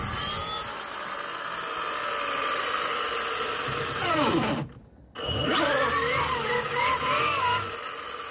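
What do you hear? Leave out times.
Brushless electric motor and drivetrain of a Traxxas Rustler RC truck revving with the wheels spinning free off the ground: three long bursts of whine that climbs and falls in pitch with the throttle.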